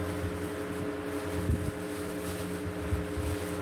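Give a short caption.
Electric ceiling fan running.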